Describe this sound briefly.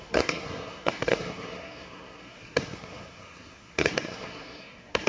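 Aerial firework shells bursting.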